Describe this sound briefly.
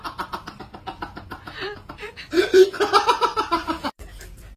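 A person laughing hard in a long run of quick pulses.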